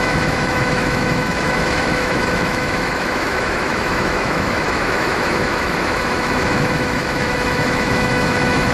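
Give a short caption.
Onboard sound of a small RC plane's brushless electric motor and propeller running at steady cruise throttle: a steady whine holding one pitch, under wind rush on the microphone.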